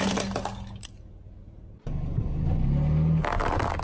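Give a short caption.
A car tyre rolling slowly over small candies, crushing them in a rapid crackle of snaps over the car's low engine hum. After a cut, the tyre crunches over a candy necklace in a dense burst that stops suddenly.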